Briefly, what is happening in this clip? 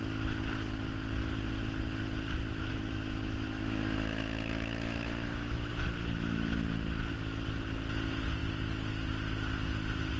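An engine running steadily.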